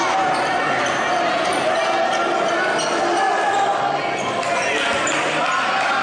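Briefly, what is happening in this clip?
Handball game in a large sports hall: the ball bouncing on the wooden court and players' voices shouting, all echoing.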